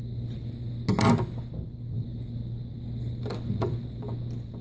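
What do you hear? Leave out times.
Handling noise from yarn and wooden craft sticks.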